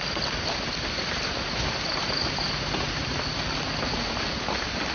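Steady rush of floodwater pouring across a road from an overflowing pond, with scattered footsteps on wet leaf litter and a thin, steady high-pitched tone throughout.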